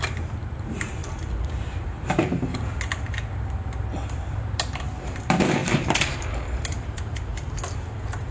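Small clicks and rattles of hand tools working on a wall switch: wire strippers on the white wire, then a screwdriver at the switch's terminal screw, with a louder rustle about five and a half seconds in. A low steady hum lies underneath.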